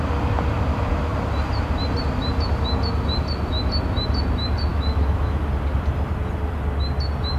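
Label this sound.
diesel locomotive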